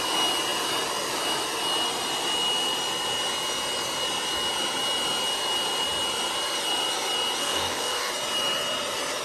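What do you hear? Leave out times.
Battery-powered handheld blower running steadily at full speed, a loud rush of air with a steady high whine, its nozzle blowing into a wet Alaskan malamute's thick coat to dry it.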